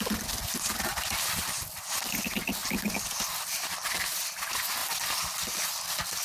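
Irregular sharp clicks and knocks of a knife working against a cutting board as a whitefish is filleted.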